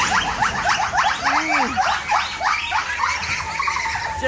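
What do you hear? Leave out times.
White-cheeked gibbon calling.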